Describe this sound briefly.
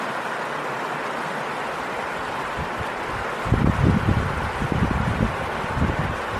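Steady rush of river water spilling over a low stone weir.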